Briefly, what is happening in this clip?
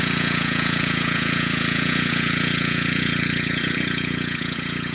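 Small gas-powered mini tiller engine running slowly.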